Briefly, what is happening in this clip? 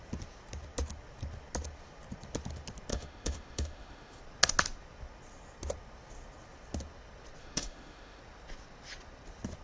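Keys being typed on an HP Pavilion dv5 laptop keyboard: irregular taps in short runs.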